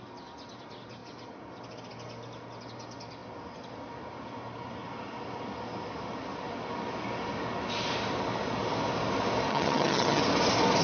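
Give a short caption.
BNSF diesel freight train approaching and passing close by.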